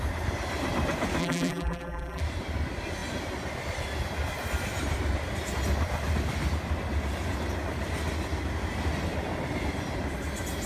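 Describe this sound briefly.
Mixed freight cars of a Canadian National freight train (boxcars, covered hoppers and tank cars) rolling past close by: a steady, heavy rumble of steel wheels on the rails, with repeated clacks as the wheels cross rail joints.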